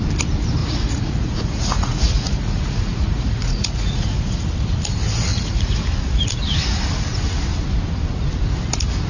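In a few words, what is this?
flower stems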